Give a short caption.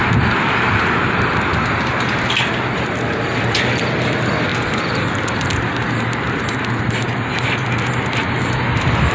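Road traffic.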